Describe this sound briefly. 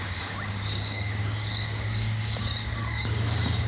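Cricket chirping in a steady train of evenly spaced, high-pitched chirps, over a low steady hum.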